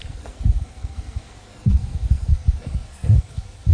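Handling noise on a handheld microphone: a series of irregular soft low thumps and bumps.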